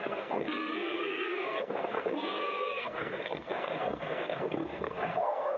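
Wild boar held by hunting dogs, squealing loudly in a run of long, harsh screams about a second each, one after another.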